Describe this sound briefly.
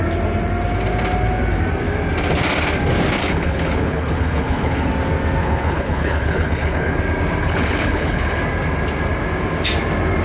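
Inside a Scania Citywide city bus with a compressed-natural-gas engine and ZF Ecolife automatic gearbox, under way: a steady low rumble of engine and road with a driveline whine that rises slowly in pitch several times as the bus gathers speed.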